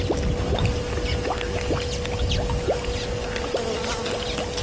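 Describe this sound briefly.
Outdoor waterhole ambience picked up by a fixed field microphone: low wind rumble on the microphone with a steady faint hum, and scattered small clicks and ticks.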